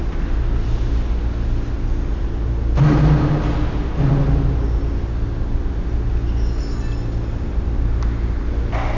*Best with headphones* : Respectful whispers, cell phones, camera shutters, creaky pews. Was *praying* that the very loud air conditioner would shut off, but it was 104 degrees Fahrenheit..
CA-14(quasi binaural) > Tascam DR100 MK2